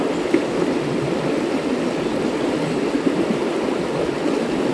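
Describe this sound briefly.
Shallow rocky stream flowing over stones: a steady rushing hiss of water.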